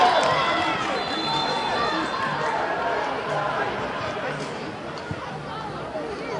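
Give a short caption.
Children's and adults' voices shouting and calling across a football pitch, with a few sharp knocks of the ball being kicked.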